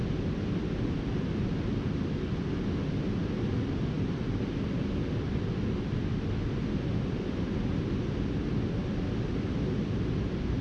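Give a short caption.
Steady rush of river water spilling over a low-head dam. It is an even, unbroken noise, heaviest in the low range.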